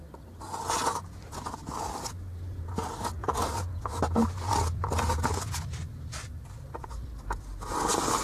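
Metal screed bar drawn back and forth over a sand bed, scraping and swishing in repeated strokes as the sand is levelled for paving slabs, the loudest strokes near the end.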